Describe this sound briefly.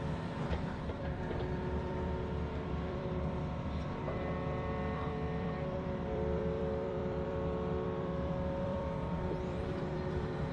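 Mini excavator's diesel engine running steadily under working load, with whining tones that come and go as the hydraulics work.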